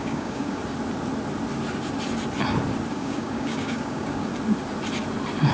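Marker pen scratching across sketchbook paper as black areas of an ink drawing are filled in, with a few short, sharper strokes standing out about halfway through and near the end. A steady low hum runs underneath.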